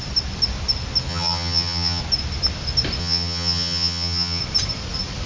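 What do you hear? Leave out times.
Woodland ambience.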